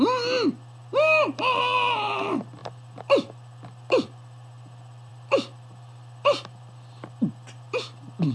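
Beatboxer making nasal beatbox sounds with his hand clamped over his mouth, the air pushed out through the nose. First come a few short pitched hums like a muffled scream, then a string of short, sharp nasal bursts about once a second that come quicker near the end.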